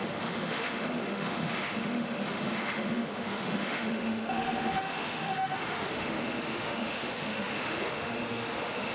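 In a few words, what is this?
die cutter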